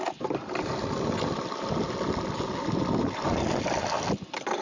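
Petrol being poured from a plastic jerry can through its spout into a plastic Suzuki outboard fuel tank. It is a steady pour that starts just under a second in and stops shortly before the end.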